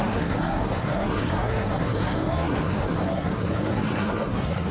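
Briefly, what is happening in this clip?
BMW F800 motorcycle's parallel-twin engine running steadily.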